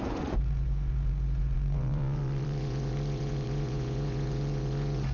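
Sundown SA12 12-inch car subwoofer playing a 46 Hz test-tone burp: after about a second of broad rumbling noise, a steady, very loud deep hum starts and holds, with higher overtones joining a second or so later. The burp measures 150.0 dB on the SPL meter.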